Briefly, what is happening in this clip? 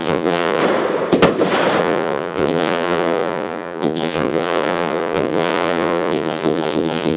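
VuurwerkVisie High Calibre firework cake firing a rapid, unbroken run of shots.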